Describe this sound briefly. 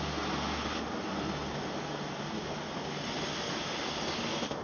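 ALCO diesel locomotive hauling a passenger train past at speed.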